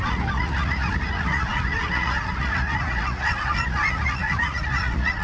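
Large flock of geese honking continuously, many calls overlapping into a steady din over a low rumble.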